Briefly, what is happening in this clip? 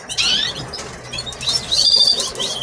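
Canaries chirping and twittering in many short, high calls, with scattered clicks and rustling.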